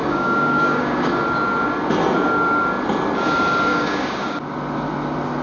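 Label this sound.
commuter train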